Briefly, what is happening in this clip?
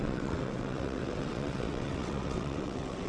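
Steady low rumble of wind buffeting the microphone, without any tone.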